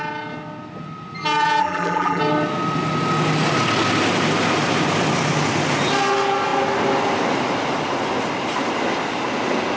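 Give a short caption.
Diesel locomotive's air horn sounding a chord in two long blasts.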